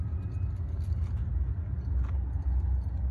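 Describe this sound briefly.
Steady low rumble of wind buffeting the microphone over distant city traffic.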